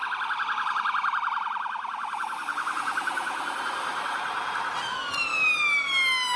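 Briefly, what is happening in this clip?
UK police car sirens.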